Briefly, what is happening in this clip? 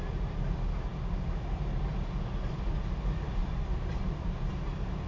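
CSX freight hopper cars rolling steadily through a grade crossing: a continuous rumble and rattle of wheels on the rails, heard from inside a stopped car.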